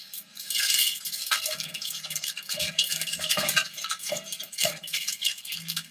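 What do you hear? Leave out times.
Degus scrabbling about in their enclosure.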